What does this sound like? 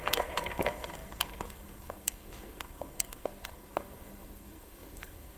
Sound effects > Objects / House appliances
A coffe maker in a theatre recorded with my own microphone
atmophere, recording